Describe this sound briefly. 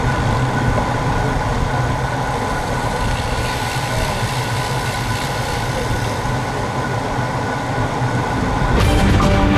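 Riding noise from a road racing bicycle in a bunch of riders at speed: wind rushing over the action camera's microphone and tyres on tarmac, a steady low rumble with a faint constant whine over it.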